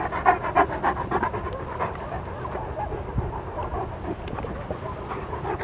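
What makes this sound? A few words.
dog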